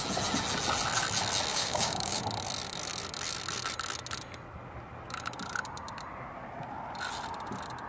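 Spinning reel's drag clicking rapidly as a hooked tarpon strips braided line off the spool, thinning to scattered clicks about four seconds in.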